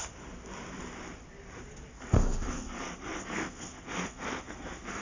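A single dull thump about two seconds in, followed by soft, irregular rustling and scraping, like a body or object shifting on carpet close by.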